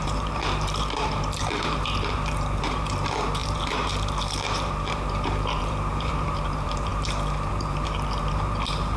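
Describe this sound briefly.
Close-up eating sounds: roast pork belly is pulled apart by hand and chewed.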